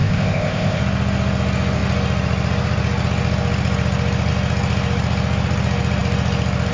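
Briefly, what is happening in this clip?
Zero-turn riding mower's engine running steadily.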